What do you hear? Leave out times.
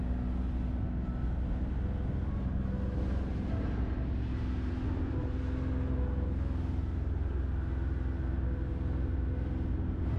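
Motorboat engine running steadily, with wind rushing over the microphone.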